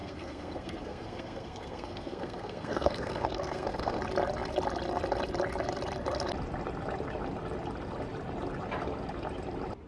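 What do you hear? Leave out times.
Hot-spring water pouring and trickling steadily into an outdoor bath.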